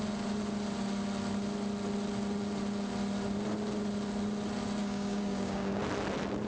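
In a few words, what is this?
drone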